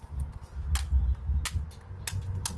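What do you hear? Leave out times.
A machete chopping the husk of a green jelly coconut to open it for drinking.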